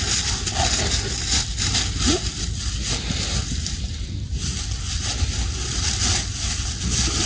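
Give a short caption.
Dry fallen leaves crackling and rustling under large dogs wrestling and rolling in them, an irregular scuffling crunch.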